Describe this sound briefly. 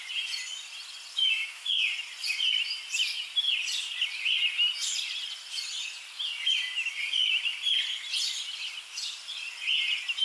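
Birds chirping: many short, high chirps overlapping in a continuous run.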